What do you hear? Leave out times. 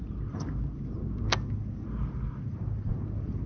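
A cast with a baitcasting rod and reel: two light clicks.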